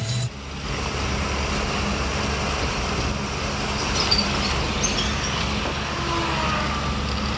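Container lorry cruising on a highway, heard from inside the cab: a steady engine drone with tyre and road noise.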